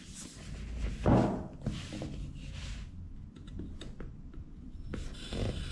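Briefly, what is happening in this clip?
Clear plastic shrink wrap being torn and peeled off a smartphone box, crinkling and crackling irregularly.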